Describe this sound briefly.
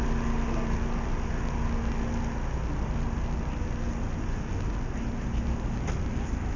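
Street ambience.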